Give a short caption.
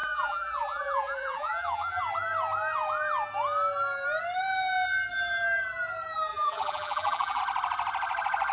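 Several fire truck sirens sounding at once, slow wails overlapping fast yelps.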